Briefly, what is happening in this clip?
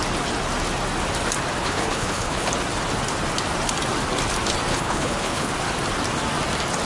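Steady rain falling, with scattered sharp drop ticks over an even hiss.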